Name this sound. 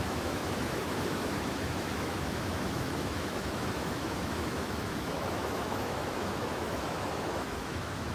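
stream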